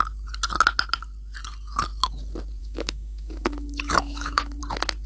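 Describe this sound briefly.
Close-miked mouth sounds of a person biting and chewing a hard, brittle food: irregular sharp crunches and clicks with softer chewing between them.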